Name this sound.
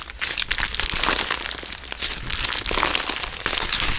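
slime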